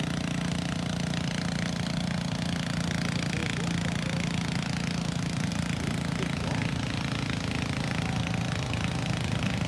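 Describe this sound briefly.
Small garden tractor engine running loud and hard while pulling a weight-transfer sled.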